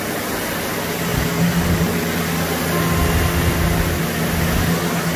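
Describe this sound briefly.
An engine running with a steady low hum over a constant rushing noise.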